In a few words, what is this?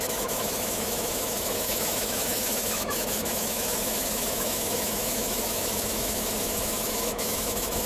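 spray gun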